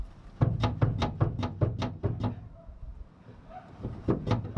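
A quick series of sharp metal knocks, about five a second and around ten in a row, then a few more near the end: blows on steel to free the stuck joint of a truck bed's hydraulic tipping cylinder.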